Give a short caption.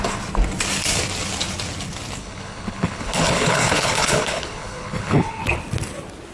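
Curly kale leaves rustling and crackling as handfuls are picked up and dropped onto a chopping board, in two short spells.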